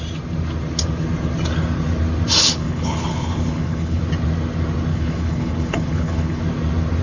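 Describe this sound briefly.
Steady low machine hum, with a few brief clicks from handling.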